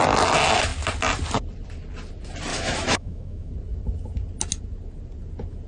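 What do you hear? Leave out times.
Black plastic bubble wrap crinkling and rustling with many small crackles as it is slit open and pulled off a boxed tablet.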